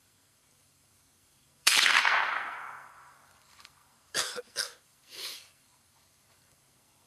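A single shot from a .22 LR rifle: a sharp crack whose echo dies away over about a second and a half. About two and a half seconds later there are two short sharp sounds and a softer breathy one.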